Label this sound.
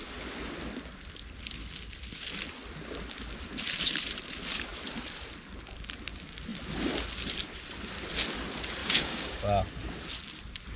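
campfire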